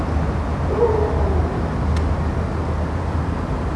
Contención Island Day 18 inner north - Walking to the sounds of Contención Island Day 18 Friday January 22nd
The Poplars High Street woodbine Avenue Back High Street
A man goes to the solicitors
A couple walk by
despite its small blue coat
their whippet looks cold
Traffic is not really distinguishable
A herring gull chuckles
a crow calls
England, United Kingdom, 22 January 2021